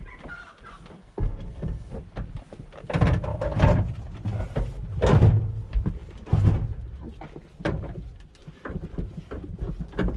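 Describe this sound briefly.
Goats jostling in a wooden feeding stall, bumping against the wooden boards and corrugated metal siding with irregular knocks and thuds as they push for grain.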